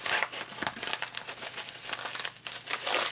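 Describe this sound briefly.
Packaging crinkling and rustling in irregular strokes as it is unwrapped by hand.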